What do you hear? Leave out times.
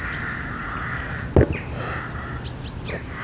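Small birds chirping in quick clusters of three or four short, high, falling notes, repeated several times.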